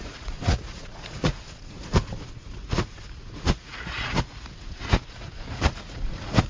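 A woven plastic sack rustling and crinkling as it is shaken open and its mouth folded back. A sharp knock sounds about every 0.7 s, nine times in an even rhythm.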